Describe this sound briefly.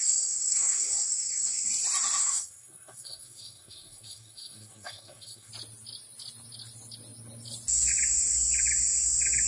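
Insects in the forest keep up a steady high-pitched drone.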